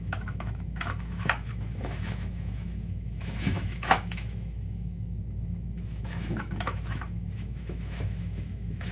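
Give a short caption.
Pistol with a mounted weapon light being drawn from and pushed back into a Phlster Floodlight Kydex inside-the-waistband holster: sharp plastic clicks and snaps come one at a time.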